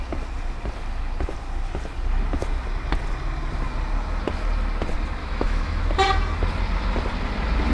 On an observation platform at an artificial lake build by the local electricity company with a quite disappointing view. The sound stepping down the first metal construction followed by the stone steps. all covered by the sound of two bus that enter the downhill tourist parking place.
Niklosbierg, Aussichtsplattform
Auf einer Aussichtsplattform mit einer ziemlich enttäuschenden Aussicht bei einem künstlichen See, der von der einheimischen Stromgesellschaft gebaut wurde. Das Geräusch vom Hinuntergehen auf der Metallkonstruktion gefolgt von den Steinstufen. Alles eingehüllt von dem Geräusch zweier Busse, die auf den tiefer gelegenen Touristenparkplatz fahren.
Niklosbierg, plateforme d'observation
Sur une plateforme au bord d’un lac artificiel construit par la compagnie locale d’électricité avec un panorama plutôt décevant.
Luxembourg